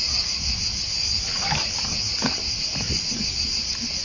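A steady, high-pitched chorus of insects chirring.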